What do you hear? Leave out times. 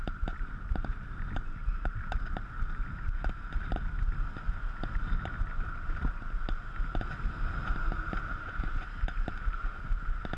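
Bicycle rolling along a jointed concrete path, heard through a camera mounted on the handlebars: a steady whir with frequent sharp clicks and rattles as it jolts over the path, over a low rumble of wind on the microphone.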